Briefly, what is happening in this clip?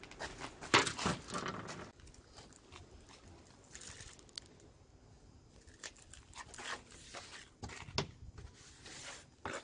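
Cordless drill running in several short bursts, fixing fiber cement siding trim around a window frame, with knocks and scraping of the boards being handled between the bursts.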